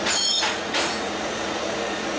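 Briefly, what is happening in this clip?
Multiple tie tamper (track tamping machine) running steadily, its engine and hydraulics making a continuous mechanical drone.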